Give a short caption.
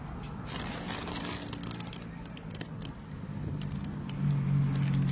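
Plastic snack bags and foil tinsel garland crinkling and rustling as a hand reaches in among them, with scattered clicks, over a steady low hum.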